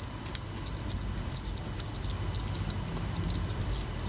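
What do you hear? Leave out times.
European hedgehogs crunching and chewing dry food, a dense run of small irregular clicks and crackles over a steady low rumble.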